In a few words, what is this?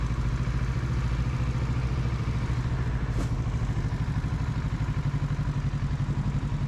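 motorcycle engine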